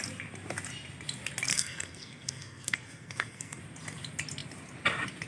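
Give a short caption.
Mustard oil heating in a karai, giving irregular small crackles and clicks.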